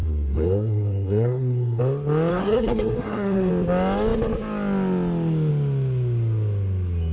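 Subaru WRX's turbocharged flat-four heard through a Tomei catback exhaust, revved in several quick blips, then held higher for a couple of seconds before the revs slowly fall back to idle.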